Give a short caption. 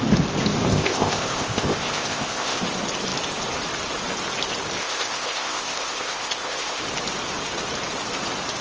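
Steady rain falling on foliage, with thunder rumbling in three spells.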